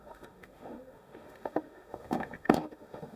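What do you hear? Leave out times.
Hands opening a yellow Kinder Surprise plastic capsule and handling the small toy inside: a string of sharp plastic clicks, snaps and taps with light rustling.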